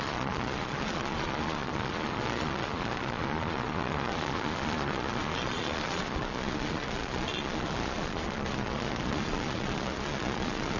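Steady rushing wind noise buffeting the helmet-mounted microphone of a moving motorcycle, with engine and road noise underneath. Two short high beeps sound near the middle.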